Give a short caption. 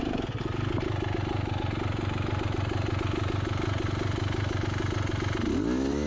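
Beta X-Trainer two-stroke enduro motorcycle engine running at low speed through a rock garden, with repeated short throttle blips that rise and fall in pitch, in clusters throughout.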